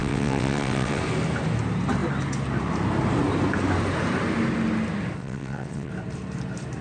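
Road traffic: motor vehicles running past, with indistinct voices. It gets quieter about five and a half seconds in.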